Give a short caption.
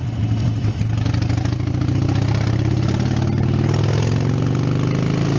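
Harley-Davidson Sportster 72's air-cooled 1200 cc V-twin engine running while under way.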